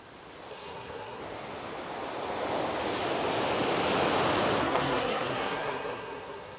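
Sea surf breaking on a shingle beach: a wave rolls in, the rush of water swelling to its loudest about halfway through and then ebbing away.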